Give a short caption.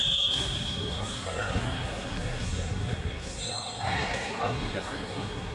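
Indoor volleyball rally in a large echoing sports hall: the ball is struck and bounced, and players' shoes scuff and squeak on the wooden court, with players' voices calling out.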